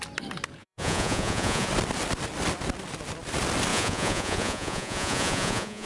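Loud, rough rushing noise of wind buffeting an outdoor microphone, swelling and dipping unevenly. It starts abruptly after a short dropout about half a second in.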